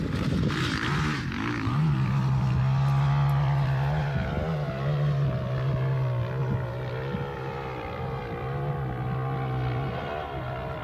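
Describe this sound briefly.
Husqvarna FE 350 dirt bike's four-stroke single-cylinder engine held at high revs on a steep hill climb.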